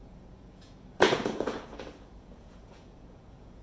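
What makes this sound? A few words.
metal knock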